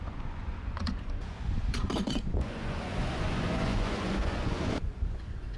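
Car being refuelled at a petrol pump: a few clicks and knocks from the fuel flap and nozzle, then a steady hiss of petrol flowing into the tank that stops suddenly about five seconds in. Low wind rumble on the microphone underneath.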